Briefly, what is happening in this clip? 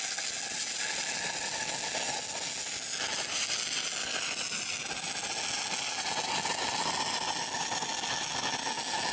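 Stick (SMAW) welding arc running a root pass on small pipe: a steady crackling hiss as the electrode burns.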